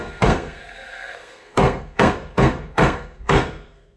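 Hammer striking nail heads in a timber block inside a wall cavity. Three quick blows, a pause of about a second, then six more. The protruding nail heads are being flattened so the drywall sheet can sit flat over them.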